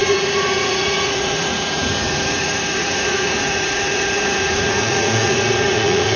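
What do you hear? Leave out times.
CNC router spindle with an automatic tool changer.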